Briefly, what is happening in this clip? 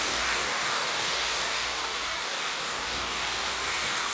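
Hurricane-strength wind rushing through palm trees and buffeting the microphone.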